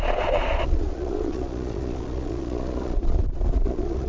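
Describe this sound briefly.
Mi-24 Hind helicopter flying overhead: its rotor and twin turboshaft engines make a heavy, steady rumble, mixed with wind on the microphone.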